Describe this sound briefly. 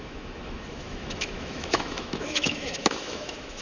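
A tennis rally on a hard court.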